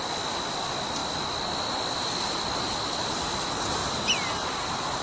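Outdoor natural ambience: a steady hiss with a thin, steady high-pitched insect buzz, and one short falling bird chirp about four seconds in.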